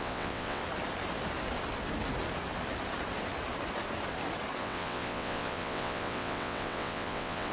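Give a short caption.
Steady rain falling, an even hiss with no breaks or separate drops standing out.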